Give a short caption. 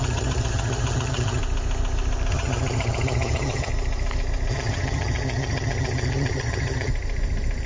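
Daewoo Lanos petrol engine idling steadily: an even low hum with a fast regular pulse.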